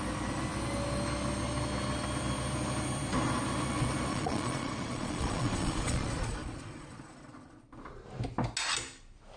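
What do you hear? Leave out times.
Mini lathe motor starting with a click, running steadily with a hum and a high whine.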